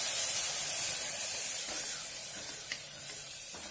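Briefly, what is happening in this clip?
Ground onion paste sizzling in hot ghee in a pressure cooker pan.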